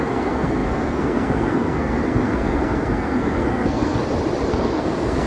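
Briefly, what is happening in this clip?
Steady rushing of white water from the Una river's cascades and waterfall at Štrbački buk.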